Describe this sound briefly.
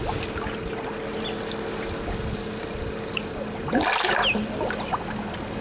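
Water splashing and bubbling as a scuba diver goes under, with his bubbles breaking the surface.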